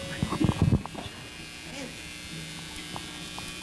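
A quick cluster of knocks in the first second, then a faint, steady electrical buzz.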